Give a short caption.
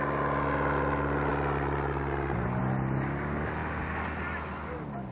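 Piper Cub's engine and propeller running steadily as the plane flies low overhead.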